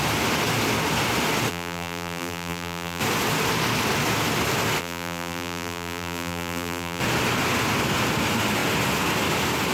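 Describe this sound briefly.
Heavy rain falling steadily on a tin roof: a dense, even hiss at a constant level.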